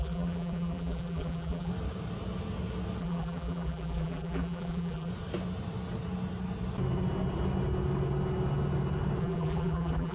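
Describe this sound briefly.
Steady low rumble and engine hum of a city bus in motion, heard from inside the passenger cabin.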